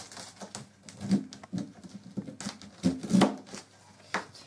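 A knife cutting the tough stalk end off an ear of sweet corn on a newspaper-covered table, with husks rustling and paper crackling between irregular sharp knocks and clicks.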